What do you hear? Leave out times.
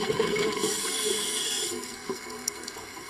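Scuba diver's breathing through a regulator, recorded underwater: a gurgling burst of exhaled bubbles.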